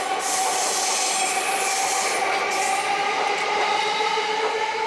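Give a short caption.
Electric commuter train running past on the rails, with a steady whine that rises slowly in pitch over rolling rail noise.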